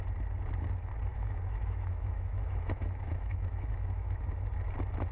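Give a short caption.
Riding noise from a bicycle picked up by its handlebar-mounted GoPro: a heavy low rumble of wind and vibration on the microphone over the steady hiss of tyres on wet pavement. In the later part, scattered knocks and rattles as the bike rolls over brick pavers.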